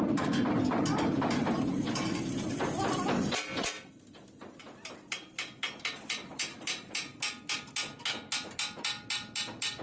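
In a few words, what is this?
hammer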